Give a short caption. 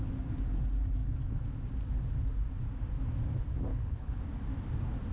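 Wind buffeting the microphone of an action camera on a moving bicycle, a loud, steady low rumble with tyre noise from the path under it. A faint steady hum comes and goes within the rumble.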